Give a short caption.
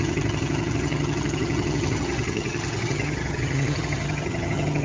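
An HT20 garden tractor's engine runs without stopping on its first cold start after long storage, its pitch and loudness shifting now and then as the tractor is driven about.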